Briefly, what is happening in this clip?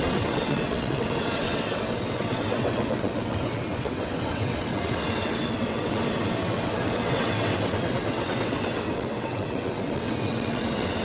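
Double-stack intermodal freight train's container well cars rolling past close by: a steady loud rumble and clatter of steel wheels on the rails, with thin high-pitched wheel squeal wavering throughout.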